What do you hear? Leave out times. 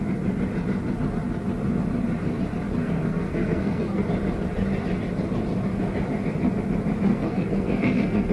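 A train running on the rails: a steady rumble with wheel clatter.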